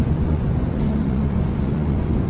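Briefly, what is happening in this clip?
Scania K230UB bus's five-cylinder diesel engine running steadily at low speed, heard from inside the passenger cabin.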